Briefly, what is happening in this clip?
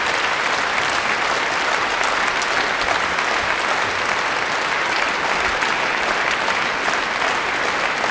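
Concert-hall audience applauding, a dense, steady clapping that holds throughout.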